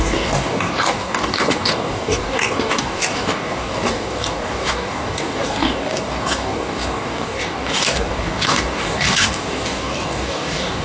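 Two people eating rice and chicken curry with their hands: chewing and biting with short crunchy clicks, scattered throughout and thickest about seven and a half to nine seconds in.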